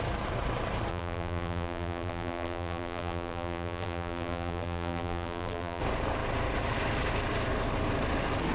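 Helicopter flying overhead, a steady rotor and engine drone. A brief knock near the end.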